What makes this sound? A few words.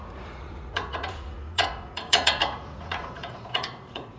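wrench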